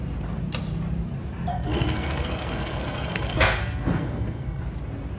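Zoyer industrial single-needle lockstitch sewing machine running steadily, stitching through denim, with a short sharp click about three seconds in.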